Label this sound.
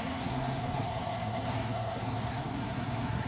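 washing machine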